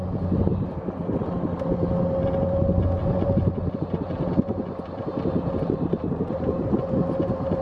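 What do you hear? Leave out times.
A vehicle moving slowly along a paved road, with a steady hum over rough low noise.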